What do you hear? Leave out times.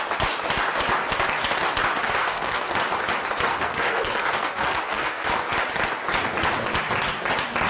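A roomful of people applauding, many hands clapping steadily together.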